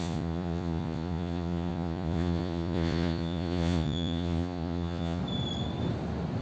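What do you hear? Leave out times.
Inside a moving city bus: a steady low rumble of engine and road noise, with scattered rattles and clicks.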